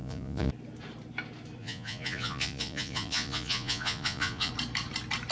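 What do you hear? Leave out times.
A utensil beating rapidly against the inside of a bowl, as in whisking.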